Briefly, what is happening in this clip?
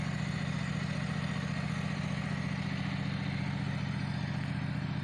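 Engine of a Craftsman riding lawn tractor converted to a half-track, running steadily.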